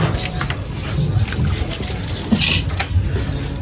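Light handling noises from measuring and marking an aluminum frame with a tape measure and pencil: scattered faint clicks and taps, with one short scratchy hiss about two and a half seconds in.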